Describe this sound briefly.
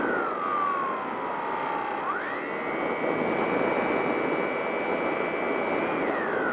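Model plane's motor and propeller whining over a steady rush of wind on the onboard microphone.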